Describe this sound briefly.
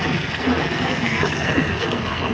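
Water flowing steadily down a concrete drain channel, a continuous trickling rush.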